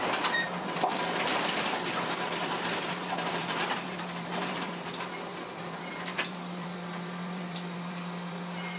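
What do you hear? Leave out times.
Škoda 15TrM trolleybus running, heard from the cab: a steady low electric hum that shifts in pitch as it drives, over tyre and road noise, with scattered clicks and rattles.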